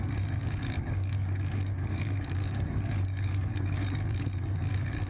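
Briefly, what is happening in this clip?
Steady, loud rumbling drone of wind and road vibration picked up by a seat-mounted GoPro Hero 2 in its housing on a moving bicycle.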